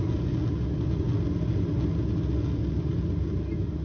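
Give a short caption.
Loud, steady roar of a Boeing 777's engines and airflow heard inside the passenger cabin, around landing.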